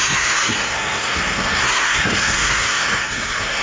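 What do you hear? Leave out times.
Peppercorn A1 Pacific steam locomotive Tornado moving off slowly.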